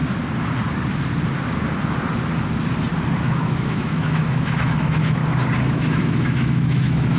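NSW C32 class steam locomotive hauling a passenger train, its exhaust and running gear making a steady rumble that grows louder as it approaches, with short clicks from the wheels in the second half.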